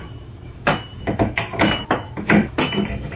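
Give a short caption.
Wooden string hooks being hung one after another on a wooden wall board.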